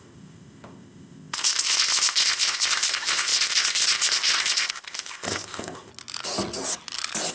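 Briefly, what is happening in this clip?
A hammer striking a steel patch strip clamped in a bench vise to shape its bend.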